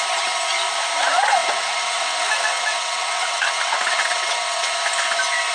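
Steady hiss of room tone with a few faint clicks, the sharpest about three and a half seconds in, and a faint, muffled voice-like sound briefly about one and a half seconds in.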